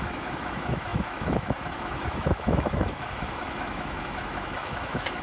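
Heavy truck engine running steadily at idle, with gusts of wind buffeting the microphone now and then.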